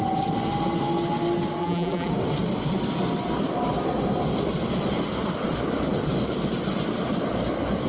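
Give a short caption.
Southeastern electric multiple-unit train pulling out of the station.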